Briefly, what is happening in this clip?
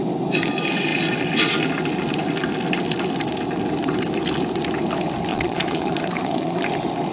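Diced potatoes sizzling and crackling in a nonstick frying pan over a propane camp stove, with the burner's steady roar underneath.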